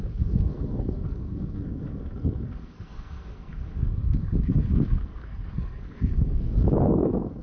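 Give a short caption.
Wind buffeting the microphone.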